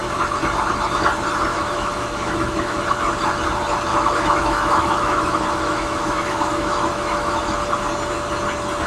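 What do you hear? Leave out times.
Drill press motor spinning a small drum sander.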